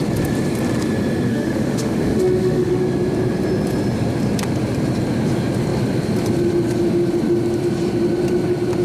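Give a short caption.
Airbus A330-300 cabin noise while taxiing after landing: the steady rumble of its General Electric CF6 engines with a steady hum, a fainter whine that slowly falls in pitch, and scattered light rattles.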